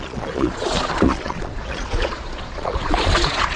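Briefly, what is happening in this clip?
Small knocks and rustles of gear in a fishing kayak floating on calm sea water, over light wind on the microphone.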